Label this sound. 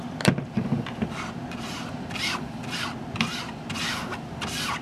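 card scraping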